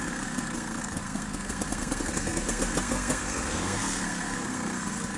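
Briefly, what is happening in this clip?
Trials motorcycle engines running at idle throughout.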